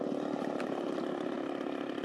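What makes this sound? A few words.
model airplane engine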